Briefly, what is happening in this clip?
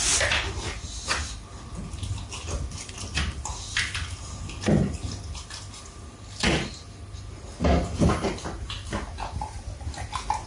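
Rottweiler puppy gnawing and licking a rib bone.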